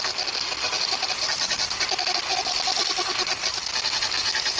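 Angle grinder fitted with an Arbortech Turboplane carbide cutter, carving wood, heard faintly as a rapid chattering with a pitch that swells and fades as the cut loads and eases.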